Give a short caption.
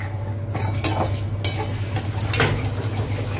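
A spatula stirring and scraping a thick spiced masala around a metal kadai, with irregular scrapes against the pan over a steady frying sizzle. The masala is being fried down on high heat until the oil separates.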